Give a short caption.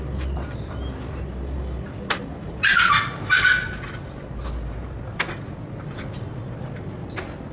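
A bird calling in short, loud bursts.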